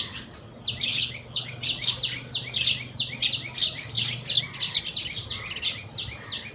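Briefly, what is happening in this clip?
A flock of Eurasian tree sparrows chirping while feeding.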